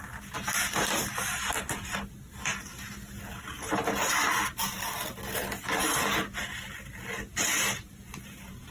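Scissors cutting paper, with the paper rustling as it is handled: faint, with short sharp snips about a second apart at first, then a few longer swishing cuts.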